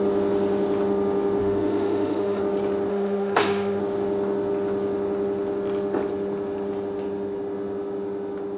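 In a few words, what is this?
hum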